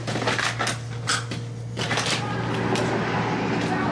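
A quick run of sharp clicks and rattles, the loudest about a second in, then from about two seconds in a steady rise in outdoor background noise, as if something was opened to the outside.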